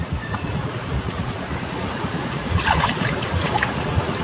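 Wind buffeting the microphone outdoors: a steady, rough rumbling noise, with faint voices about two and a half seconds in.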